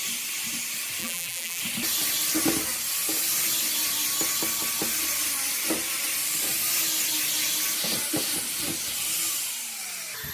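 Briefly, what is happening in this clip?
Electric angle grinder with a red abrasive disc running against the rusty steel base of a hydraulic jack, stripping rust.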